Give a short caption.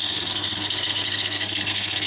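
Band saw running with a steady motor hum, its blade cutting a curved line through a wooden board with a continuous hiss of the cut.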